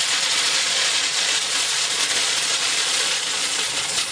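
Corn kernels pouring in a steady stream from a bucket into a metal drum: a dense, continuous rattling hiss of grain hitting the metal and each other.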